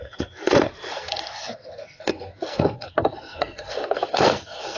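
Cardboard packaging being handled and opened: the inner cardboard tray scraping and rustling as it slides out of the outer box, with several sharp taps and knocks. The loudest come about a second in and again near the end.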